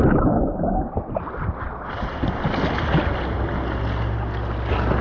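Churning river whitewater heard through an action camera plunged underwater as the open canoe capsizes in a rapid: a dull, muffled rush of water and bubbles for about two seconds, then a brighter, steady rush of water.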